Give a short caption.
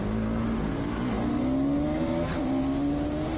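Motorcycle engine under hard acceleration, its pitch climbing in steps and dropping at each gear change.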